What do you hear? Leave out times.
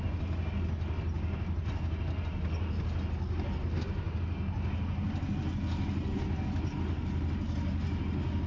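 Tractor's diesel engine running steadily while pulling a hay rake, heard from inside the cab as a strong, even low hum with light rattling.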